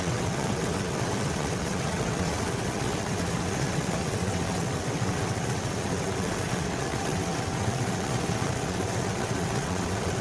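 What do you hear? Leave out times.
Władimirec T-25 tractor's two-cylinder air-cooled diesel running steadily under load as it pulls a trailed Bizon Z020 combine harvesting wheat. The combine's PTO-driven reel, cutter bar and threshing drum run with it, giving one loud, constant machine din with a steady hum through it.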